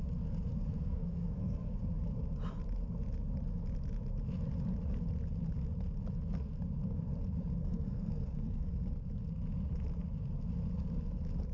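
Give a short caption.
Cyclocross bike riding over rough off-road ground: a loud, steady rumble of wind on the microphone and tyres rolling, with scattered clicks and rattles from the bike.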